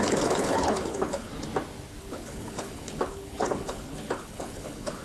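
Domestic sewing machine running steadily as it stitches through fabric on a paper foundation, stopping about half a second in. A few light clicks and taps follow.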